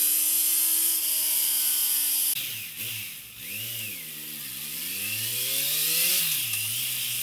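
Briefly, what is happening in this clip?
Kawasaki Z900's inline-four engine revved at a standstill through its stock exhaust. The throttle is blipped so the pitch rises and drops back several times.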